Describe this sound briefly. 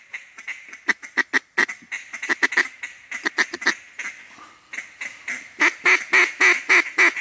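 Mallard duck call blown in a series of loud, evenly spaced quacks.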